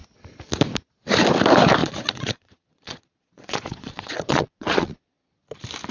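Close, irregular crunching and scraping from hands brushing against rock, grit and dry roots right at the microphone, in bursts of about a second with short silent gaps between them.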